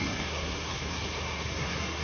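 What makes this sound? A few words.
steam locomotive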